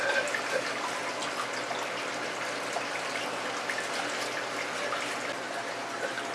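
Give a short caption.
Water sloshing and pouring in a plastic bucket as bags of water holding clownfish are emptied into it by hand.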